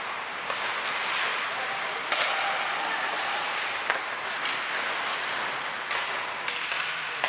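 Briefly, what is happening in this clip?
Ice hockey play: a steady scraping hiss of skates on the ice, broken by irregular sharp clacks of sticks striking the puck and each other.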